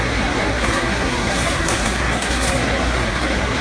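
Low steady background hiss of room tone, with a few faint small clicks.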